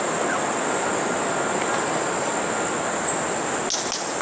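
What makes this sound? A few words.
insect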